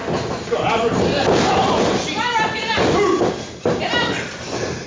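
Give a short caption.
Wrestlers' bodies and strikes hitting the ring mat and each other, giving repeated heavy thuds and slams, mixed with shouting voices in a large room.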